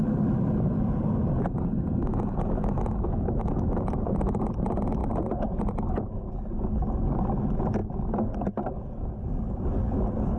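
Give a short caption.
Riding noise from a cyclocross bike: wind rushing over the handlebar microphone, and a steady hum of knobby tyres rolling on pavement.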